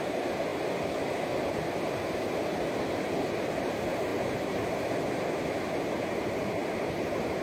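Ocean surf: small waves breaking and washing up over wet sand, a steady rushing with no distinct crashes.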